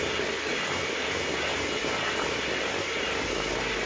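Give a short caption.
Hamilton Beach electric hand mixer running steadily, its beaters creaming butter and sugar in a stainless steel bowl.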